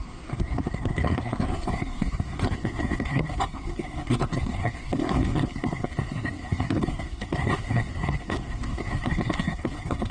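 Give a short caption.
Mountain bike rolling fast down bare rock: a steady low rumble of wind on the microphone and tyres on stone, with frequent sharp knocks and rattles from the bike jolting over bumps.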